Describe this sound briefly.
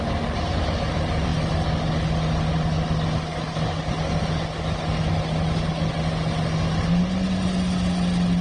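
Heavy diesel engines of a bulldozer and dump truck running at work.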